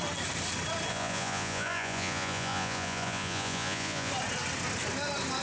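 JCB backhoe loader's diesel engine running steadily under the scattered voices of men nearby, with one short raised call about one and a half seconds in.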